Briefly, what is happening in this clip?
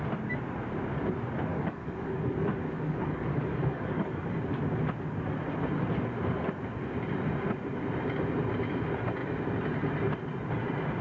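DRG class 64 2-6-2 steam tank locomotive 64 491 pulling away with its train.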